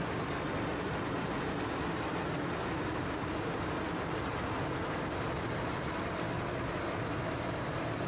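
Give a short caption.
Tracked rice combine harvester's turbocharged diesel engine running steadily and loud, a constant high turbo whistle riding over the engine's low hum.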